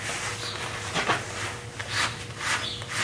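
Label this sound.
grooming gloves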